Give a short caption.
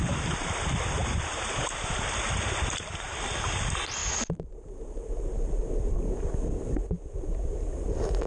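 Brook water rushing.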